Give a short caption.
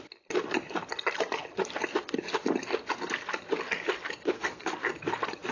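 Close-miked eating of spicy ramen noodles in broth: continuous wet chewing and mouth clicks.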